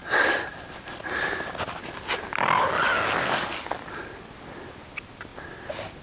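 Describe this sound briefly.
A dog snorting and snuffling with its nose in snow.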